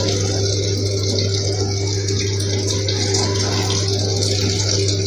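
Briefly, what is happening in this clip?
Samsung 7 kg top-load washing machine filling mid-wash: a stream of water splashes steadily into the drum onto sudsy clothes as they turn, over a steady low hum.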